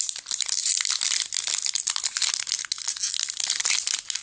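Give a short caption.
Foil Pokémon trading-card booster pack wrapper crinkling and being torn open.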